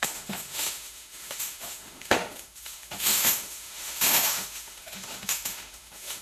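Stack of nested white plastic plant pots being handled and laid down, with irregular rustling of plastic packaging and scattered knocks of hard plastic, the sharpest about two seconds in.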